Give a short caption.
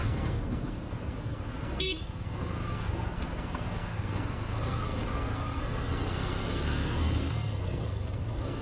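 Motorcycle engine running steadily under way, with road and wind noise, heard from the rider's seat.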